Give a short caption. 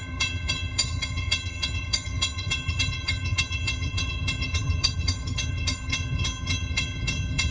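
Railroad grade-crossing bell ringing continuously and rapidly while the crossing signals are active, over the low, steady rumble of approaching diesel locomotives, a GE AC44C6M and ET44AC, hauling an empty coal train.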